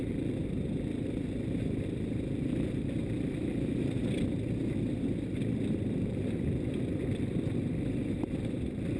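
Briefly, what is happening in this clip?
Steady, dull, low rumble of a vehicle riding along a rough dirt track, picked up by a camera mounted on it.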